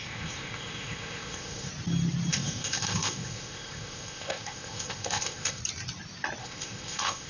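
A hand working at a wooden bird cage, rattling its bars and cups in a scattered run of sharp clicks and knocks, the loudest near the end. There is a brief low hum about one and a half seconds in.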